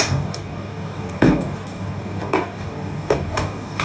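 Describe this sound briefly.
Kitchen-worktop clatter: plastic food containers and a plate being moved and set down, with scattered knocks and clinks and plastic packaging handled.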